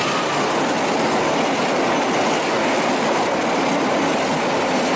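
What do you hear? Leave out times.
Diesel-electric locomotive and a long train of empty flat wagons passing close at speed: a loud, steady rush of wheel and rail noise.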